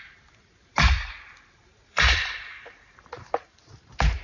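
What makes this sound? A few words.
tree felling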